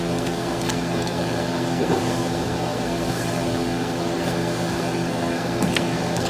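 Steady electrical hum of a small all-metal electric space heater running, with a few faint ticks.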